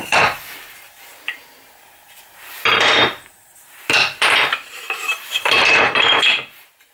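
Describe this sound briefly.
Pieces of scrap wood, boards and wooden dowels, being set down and shifted on a wooden workbench.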